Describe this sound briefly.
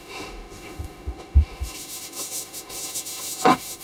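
Wooden walking stick handled and rubbed by gloved hands on a tabletop.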